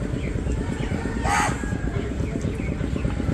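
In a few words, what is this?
crow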